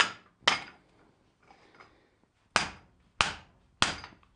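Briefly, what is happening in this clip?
Rawhide mallet striking red-hot 3/16-inch sheet steel on an anvil and over a hot cut hardy, spreading open a fold. Sharp blows come in quick runs of several strikes.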